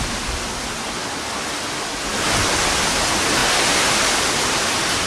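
Strong wind rushing through a leafy tree canopy, a steady noise of tossing leaves. There is a brief low rumble at the start, and the rush swells into a stronger gust about two and a half seconds in.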